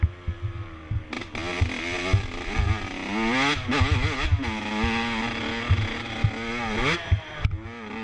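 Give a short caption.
Single-cylinder dirt bike engine being ridden hard, its pitch rising and falling as the rider revs and shifts, with clattering knocks from the bike over the rough track.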